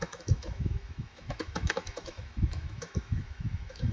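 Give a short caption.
Continuous typing on a computer keyboard: rapid, irregular keystrokes clicking one after another.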